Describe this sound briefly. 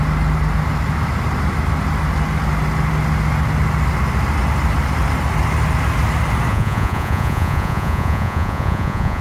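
Regional TER train, an X 73500 diesel railcar coupled to AGC units, rolling slowly alongside the platform with its engines running steadily and a thin high whine over them.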